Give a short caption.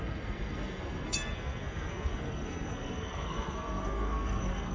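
Škoda low-floor electric tram pulling away from a stop and passing close by, with a steady low rumble. Its motors give a faint rising whine as it gathers speed.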